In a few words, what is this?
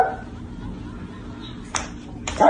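dog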